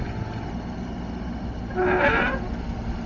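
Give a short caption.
JCB 15C-1 1.5-tonne mini excavator running.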